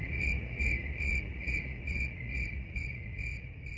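Insect chirping steadily, a little over two chirps a second, over a low hum, fading away near the end.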